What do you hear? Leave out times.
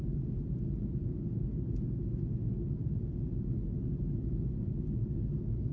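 Cabin noise inside an Airbus A330-300 airliner in flight: a steady, even, low rumble of airflow and engines.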